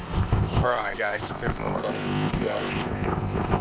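A person's voice over a loud, steady low rumble of wind on the microphone from a moving moped.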